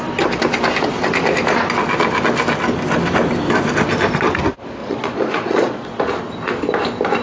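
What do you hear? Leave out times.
Hand paint scraper rasping over painted wood trim in quick, repeated strokes.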